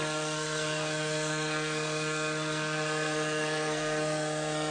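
Two-stroke scooter engine held flat out at constant revs during a burnout, a steady high-pitched drone that does not rise or fall.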